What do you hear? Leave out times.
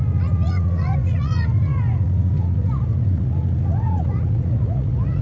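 Farm tractor engine running at a steady speed while towing a hay wagon: a constant low drone, with children's voices over it.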